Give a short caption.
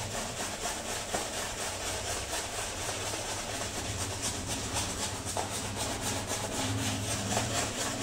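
Shaving brush rubbing lather over the face and neck: faint, quick repeated swishing strokes.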